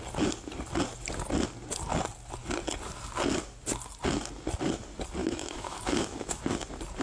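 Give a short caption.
Close-miked crunching and chewing of loess clay, gritty sharp crunches in the mouth.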